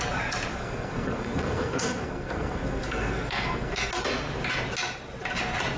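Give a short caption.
Screwdriver tips prying and scraping at a stubborn snap ring inside a 5L40E transmission case: many separate sharp metallic clicks and clinks at irregular intervals, over a steady low hum.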